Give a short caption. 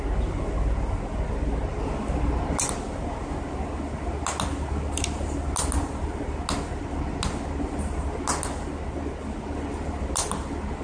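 Sharp clicks, one at a time and in quick runs, from tactile pushbuttons being pressed and the relays of an 8-relay module switching the effect loops of a DIY Arduino MIDI switcher.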